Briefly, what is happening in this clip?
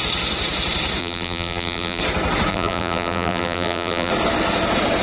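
Homemade table circular saw running and ripping lengthwise through a teak log, a steady loud sawing hiss that eases off briefly a few times between passes.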